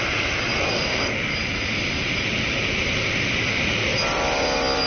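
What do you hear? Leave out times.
Table saw running with a steady high whine.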